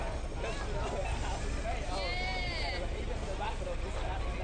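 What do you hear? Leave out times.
Chatter of many passengers over a steady low rumble, the engine of a docked river water bus running at idle.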